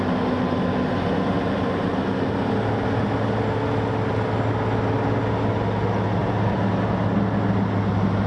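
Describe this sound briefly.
CAT Challenger tractor's diesel engine running steadily under load while pulling a scraper pan.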